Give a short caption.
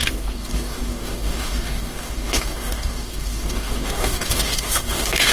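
Hands digging through wet, waterlogged privy mud: squelching and scraping with scattered small clicks and crunches.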